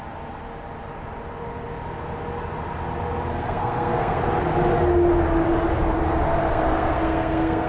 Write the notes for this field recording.
A dense trafic on the local highway, called N25.